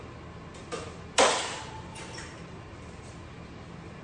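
Clanking of a rigid metal sterilization container's lid and filter plate being handled: a light click, then one sharp metallic knock about one and a half seconds in that rings briefly, and a smaller click a second later.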